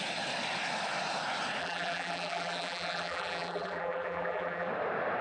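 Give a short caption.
Saab JAS 39 Gripen fighter's single Volvo RM12 turbofan jet engine running loud and steady on the ground.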